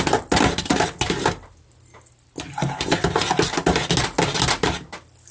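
Stick blender mixing soap batter of oils and lye water in a ceramic crock pot insert, run in two short bursts with rattling and clicking against the pot; it stops about four and a half seconds in.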